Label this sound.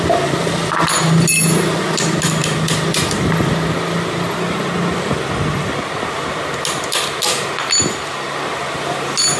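hand tools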